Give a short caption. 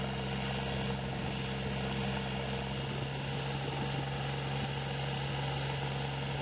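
Ditch Witch 3700 trencher's engine running steadily.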